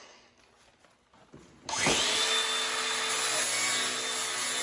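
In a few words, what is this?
angle grinder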